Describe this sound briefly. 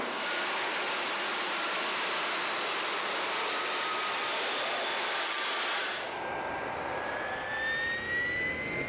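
Boeing X-32 jet engine running on the ground, heard in three joined clips with abrupt changes in tone. In the first a whine with several steady tones runs over the noise, and in the last a whine rises steadily in pitch, as the engine spools up.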